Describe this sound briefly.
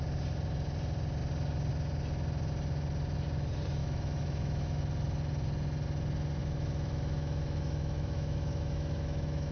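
KiHa 48 diesel railcar's engine running steadily, heard from inside the passenger car.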